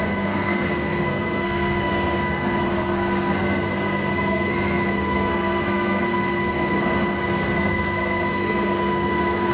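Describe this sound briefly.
Engine and rotor noise of the aircraft filming the flyover, running steadily: a constant drone with several fixed tones over a rushing noise.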